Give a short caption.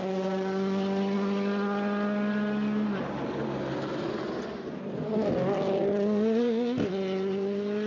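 Ford Fiesta WRC rally car's turbocharged 1.6-litre four-cylinder engine driven flat out, revving up and down again and again through gear changes and lifts.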